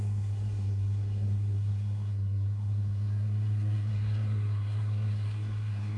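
Motorboat engine running steadily under way, a loud low drone that holds an even pitch.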